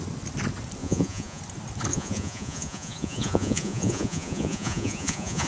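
Hoofbeats of a black Holsteiner gelding trotting on dry dirt and grass: soft, irregular thuds.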